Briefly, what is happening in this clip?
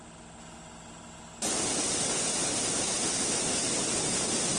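Airbrush spraying in bursts.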